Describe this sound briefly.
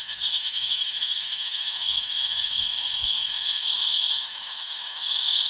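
Chorus of cicadas buzzing steadily, a dense high-pitched drone that holds without a break.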